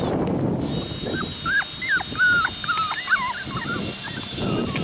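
Puppies whimpering in a run of short, high squeaks while an adult dog wrestles and lies on top of them, with a loud rustling noise before and after the squeaks.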